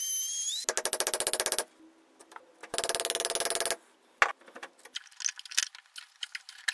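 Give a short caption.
A string of woodworking power tools working pine boards in quick cuts.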